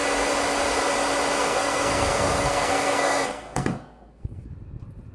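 Hand-held hair dryer blowing steadily with a constant hum, heating the corner of a vinyl device skin so it can be moulded around the curved edge. It cuts off a little under three and a half seconds in, with a click, and faint handling sounds follow.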